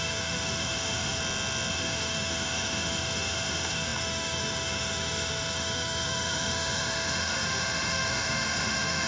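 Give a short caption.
Small electric pump running steadily, circulating water and air bubbles through a tank.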